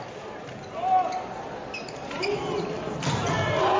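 A volleyball being struck by hands and arms during a rally: a few sharp hits, the loudest about a second in, with players calling out in a large arena.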